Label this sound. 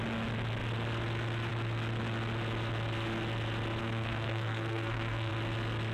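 model airplane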